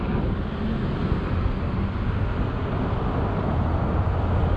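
Wind rushing over a chest-mounted action camera's microphone on a moving electric scooter, with road rumble and cars passing in the next lane.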